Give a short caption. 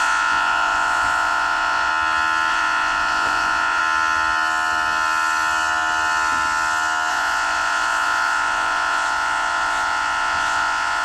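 Small cordless airbrush compressor motor running steadily with a buzzing hum while driving an Iwata Eclipse airbrush, an air-hungry brush for such a compressor.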